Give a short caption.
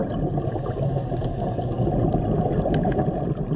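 A scuba diver breathing through a regulator underwater: a short hiss on each inhale.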